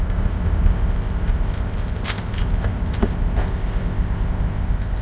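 Steady low electrical mains hum, with a soft rustle and two small clicks a little past two seconds in and about a second later as over-ear headphones are pulled off and handled.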